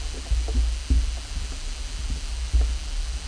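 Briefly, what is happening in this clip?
Muffled underwater sound picked up through an action camera's waterproof housing: a steady low rumble of water movement, with irregular soft knocks and clicks scattered through it.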